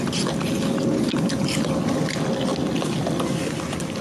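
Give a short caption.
Macaque chewing and biting fruit at close range: irregular short wet clicks and smacks.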